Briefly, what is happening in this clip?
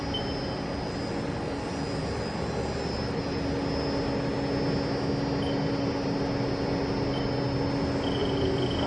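2010 Haas Super Mini Mill 2 CNC vertical machining center under power: a steady mechanical hum with a constant high whine. A few short high beeps sound now and then.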